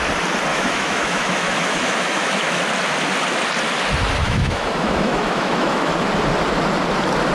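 Shallow creek running over rocks and rubble, a steady hiss of flowing water, with a brief low rumble a little past halfway.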